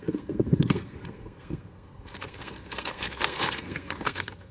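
Paper liner inside a cardboard box being handled: a few soft knocks in the first second, then a stretch of crinkling and rustling from about two seconds in.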